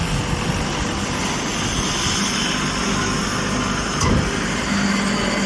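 Hydraulic grass silage baler and its feed conveyor running with a steady mechanical noise. A sharp click comes about four seconds in, and a steady low hum joins about a second later.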